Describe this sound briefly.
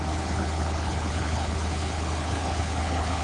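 Heavy-haul rig's diesel engine running with a steady low drone.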